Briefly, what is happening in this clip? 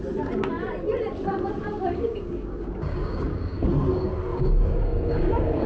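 Indistinct, low voices in the background, with low handling thumps.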